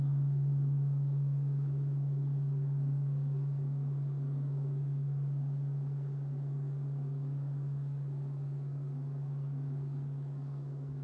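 Bronze Japanese temple bell (bonshō) humming as it dies away after a strike: one deep steady tone with a few fainter higher overtones, fading slowly with gentle swells and dips.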